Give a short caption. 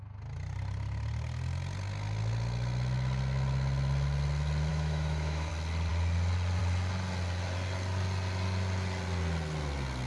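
Tractor engine revving up and down as the tractor works through deep mud.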